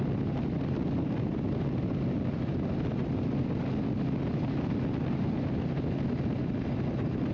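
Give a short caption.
Harley-Davidson Iron 883's air-cooled 883 cc V-twin running steadily through a Vance & Hines aftermarket exhaust at a cruise of about 45 to 50 mph, heard from the rider's seat with wind rushing over the microphone.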